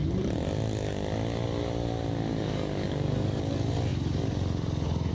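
Cooper 500 racing car's JAP single-cylinder engine running at a fast, even beat while warming up; partway through, an engine note rises and falls in pitch.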